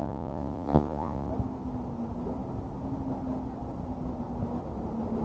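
A beach volleyball struck once by a hand, a single sharp slap about half a second in, over a steady low motor hum.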